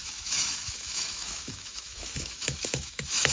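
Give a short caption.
Dry pine-needle litter rustling and crackling under a hand that is pulling chanterelle mushrooms out of it, with many small quick ticks and snaps.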